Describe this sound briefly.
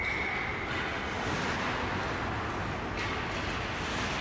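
Ice hockey rink noise during practice play: steady scraping and hiss of skates on the ice.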